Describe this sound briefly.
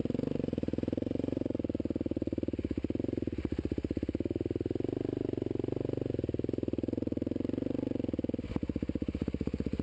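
Husqvarna TE511 dirt bike's single-cylinder four-stroke engine running steadily under riding throttle.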